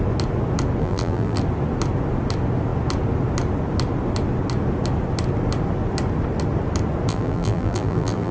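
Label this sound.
clicking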